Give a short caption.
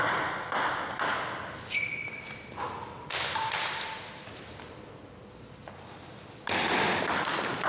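A plastic table tennis ball clicking off rubber-faced bats and the table in quick runs of hits, each hit ringing briefly.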